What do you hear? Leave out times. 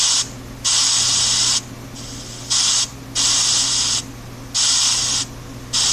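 Pink noise from a phone's EVP ghost-hunting app, chopped into short bursts that switch between a loud and a softer level with brief gaps between them, a steady low hum underneath.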